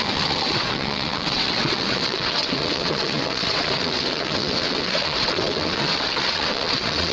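Water rushing and churning past a camera held underwater beside a moving boat, a steady noisy wash with a few faint ticks.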